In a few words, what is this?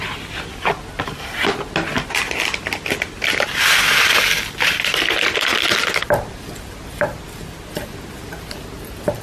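food packet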